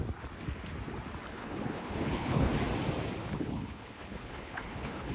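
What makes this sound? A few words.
sea waves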